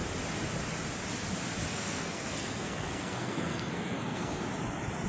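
Ocean surf breaking and washing over rocks close by: a steady rush of churning white water that swells briefly about two seconds in.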